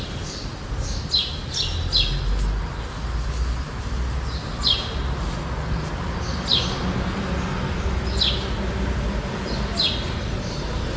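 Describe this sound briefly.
Small birds chirping.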